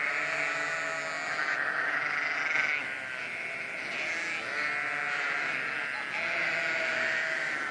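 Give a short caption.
A flock of sheep bleating, many calls overlapping one another without a break, as a flock calls at feeding time.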